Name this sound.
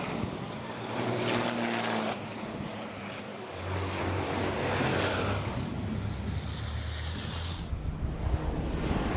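racing truck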